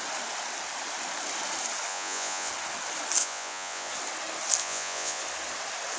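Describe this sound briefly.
Shallow river rushing over rocks: a steady wash of flowing water.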